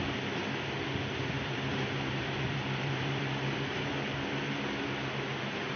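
Steady mechanical hum with a constant hiss over it, unchanging throughout.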